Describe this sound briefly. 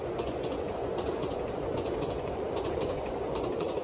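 485-series electric train ('Resort Yamadori') passing at speed.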